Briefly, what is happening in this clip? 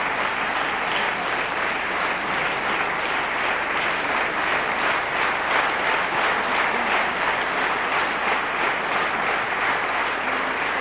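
Concert audience applauding steadily, a dense, even clapping that holds at one level throughout.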